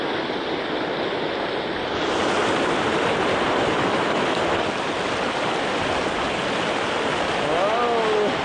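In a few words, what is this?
stream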